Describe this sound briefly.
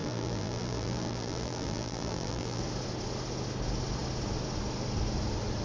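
Steady rushing hiss of river rapids, with a faint low hum underneath.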